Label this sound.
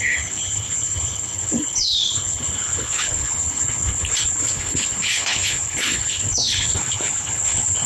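bird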